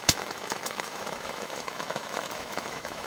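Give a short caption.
Steady rain pattering on a tent, with scattered sharp ticks on top, a few of them much louder than the rest.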